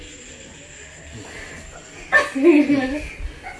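A child's short wordless vocal cry about two and a half seconds in, over a faint steady hum.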